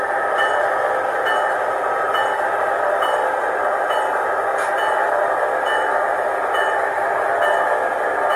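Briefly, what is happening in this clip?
Diesel engine sound of an ALCO C-630 from a Soundtraxx Tsunami decoder, played through the tiny speaker of an HO-scale model locomotive as it runs slowly.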